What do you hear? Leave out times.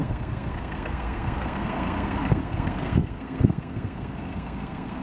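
Volkswagen Transporter van's 2.0 TDI diesel engine idling steadily, with an uneven low rumble over it.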